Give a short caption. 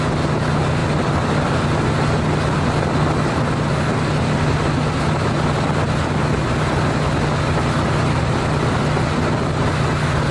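Honda CTX700N motorcycle's parallel-twin engine running steadily at highway cruising speed, about 66 to 69 mph, under a constant rush of wind noise.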